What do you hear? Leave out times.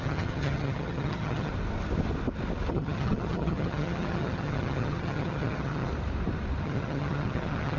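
Steady city street traffic: engines and tyres of cars, trucks and buses, heavy in the low rumble.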